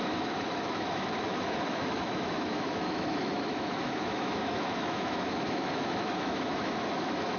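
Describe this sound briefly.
Helicopter engine and rotor noise heard inside the cockpit in steady flight: an even, unbroken drone with a constant high whine.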